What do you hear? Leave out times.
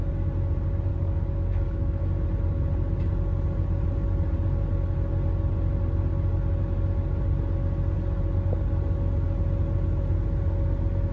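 John Deere skidder's diesel engine running steadily at a constant speed, heard from inside its cab as a loud, even drone with a fixed-pitch hum.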